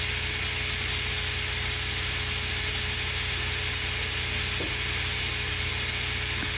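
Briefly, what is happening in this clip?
Steady low hum with a faint constant tone and an even hiss, like a motor or appliance running.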